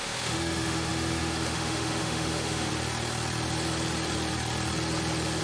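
Industrial sewing machine running continuously with a steady mechanical hum. About half a second in it settles into a fuller, slightly louder run at a constant speed.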